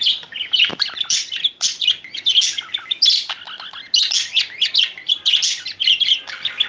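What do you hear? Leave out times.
Young male budgerigar chattering and warbling without pause, a fast stream of chirps, clicks and squeaky notes. This is a courtship warble directed at a cockatiel.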